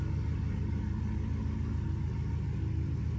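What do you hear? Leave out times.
Cadillac CTS-V Wagon's supercharged V8 idling steadily, with an even pulse and no revving.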